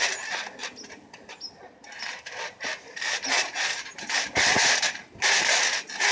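Scuffing and rubbing noises of a person moving about and wrestling with a pillow on a trampoline mat, with one louder thud nearly five seconds in.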